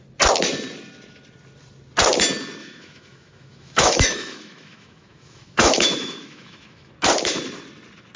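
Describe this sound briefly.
Scoped rifle fired in slow, steady aimed shots.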